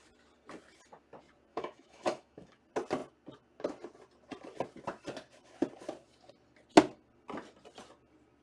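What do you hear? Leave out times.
Trading cards and their pack wrappers being handled on a table.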